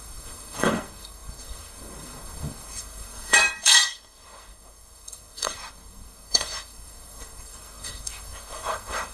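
A metal fork clinking against a ceramic plate, loudest in two sharp clinks close together about three and a half seconds in. Later come fainter scratchy ticks as fingers press breadcrumbs onto a fish fillet in the plate.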